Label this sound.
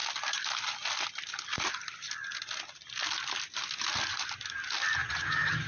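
plastic bag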